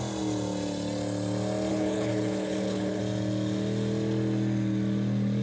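Mud bog truck's engine running hard as its big tyres spin through the mud pit, slinging mud. The engine note holds steady, rising a little in pitch and easing again near the end.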